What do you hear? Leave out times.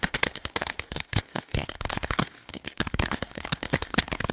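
Ground fountain firework crackling: a dense, rapid run of sharp pops and crackles as it sprays sparks.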